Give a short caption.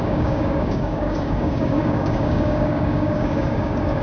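Mercedes-Benz O530 Citaro city bus driving at a steady speed, heard from inside the passenger cabin: an even engine drone with road noise and a few faint ticks.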